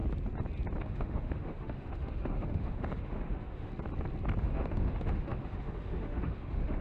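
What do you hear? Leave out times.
Wind rumbling on the microphone of a bicycle-mounted camera while riding at road speed, a dense low noise that never lets up, with scattered small clicks.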